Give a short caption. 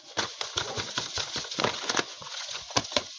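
Wooden cooking stick stirring and mashing a thick white flour porridge in an aluminium pot, giving irregular scraping, squelching and knocking against the pot as the mass stiffens.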